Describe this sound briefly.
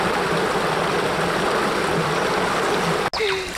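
Shallow rocky stream running: a steady rush of water that jumps in level at several cuts between clips.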